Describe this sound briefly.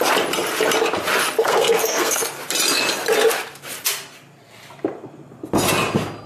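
Small metal parts, tools and plastic parts bags swept and dragged off a workbench top, clattering and clinking with plastic rustling.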